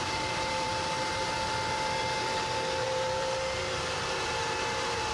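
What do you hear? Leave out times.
Laguna CNC router machining a 1-inch acrylic sheet, its spindle running with a steady whine and hum.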